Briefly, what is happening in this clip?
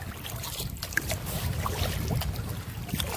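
Kayak paddling: water splashing and dripping from the paddle strokes.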